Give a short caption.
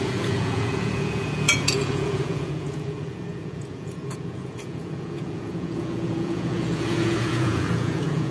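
A metal spoon clinks against a ceramic bowl several times while someone eats.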